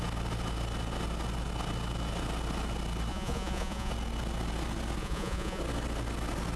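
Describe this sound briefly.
Cessna 172's piston engine and propeller droning steadily, heard from inside the cabin.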